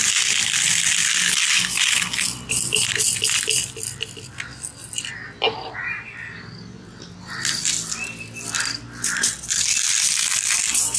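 Candy sprinkles poured from a glass bottle into a plastic tray: a dense, crackly rattle of tiny grains, in two spells with a quieter lull in the middle.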